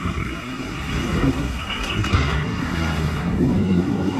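Off-road competition vehicle's engine revving under load. Its pitch climbs about two seconds in, then holds steady.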